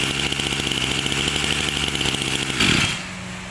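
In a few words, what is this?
brush cutter engine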